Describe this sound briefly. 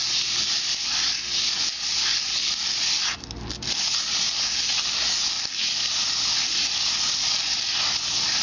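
Hand-held abrasive scrubbing across the inside of a cast iron skillet, sanding the rough cast surface smooth.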